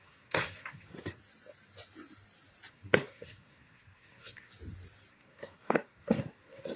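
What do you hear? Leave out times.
Sandals being picked up off a wooden floor and handled: scattered light knocks and taps at irregular intervals.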